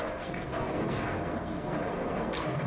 Köln, Deutz - skaters
skaters practising alongside building, creating interesting revererations between the concrete ceiling and ground
(Olympus LS5, Primo EM172 binaural)
Cologne, Germany, 17 May 2012, 17:10